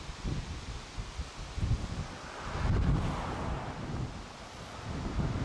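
Gusty wind buffeting the microphone, swelling and easing in gusts, with rustling from the roadside brush.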